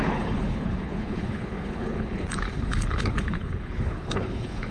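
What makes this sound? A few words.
bicycle bell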